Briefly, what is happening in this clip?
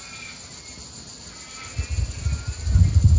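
Steady high-pitched insect chorus of crickets or cicadas.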